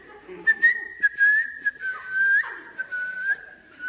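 A man whistling an idle, wandering tune in short phrases. It is a single thin pitch that wavers up and down, each phrase ending on a small upward flick, with brief breaks between phrases.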